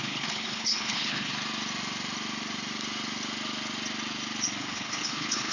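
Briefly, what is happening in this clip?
An engine running steadily, a low even hum, with a few short high chirps over it.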